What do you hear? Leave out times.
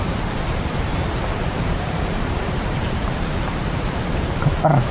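Insects droning steadily in one continuous high-pitched buzz.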